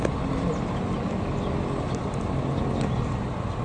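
Diesel-electric locomotive engine running with a steady low drone as the train approaches.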